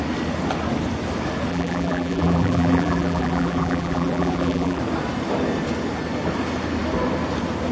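A harbour ferry's diesel engine running steadily alongside the pier, a constant low hum under a wash of noise, with a brief swell in the rumble about two and a half seconds in.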